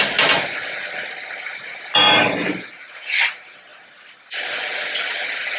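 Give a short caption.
Kitchen work sounds: light clicks of a knife cutting a tomato over a glass bowl.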